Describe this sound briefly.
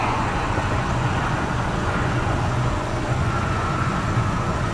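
Jet airliner passing close by.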